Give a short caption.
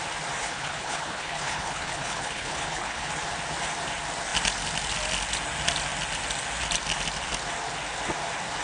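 A bunch of road bikes rolling together.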